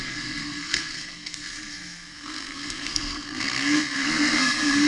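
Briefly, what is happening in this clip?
Suzuki RM-Z250 four-stroke single-cylinder motocross bike engine being ridden hard, its pitch and level rising and falling with the throttle in several surges. A few sharp knocks cut through.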